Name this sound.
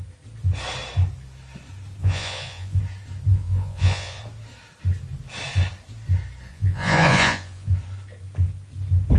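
breathing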